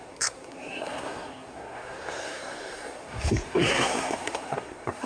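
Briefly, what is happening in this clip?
Bumps and rustles of a handheld camera being moved.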